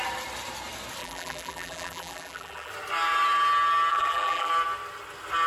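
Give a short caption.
HO scale model trains running.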